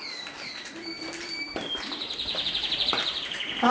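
A small songbird singing: a few short high chirps and falling whistles, then a fast, steady high trill from about two seconds in.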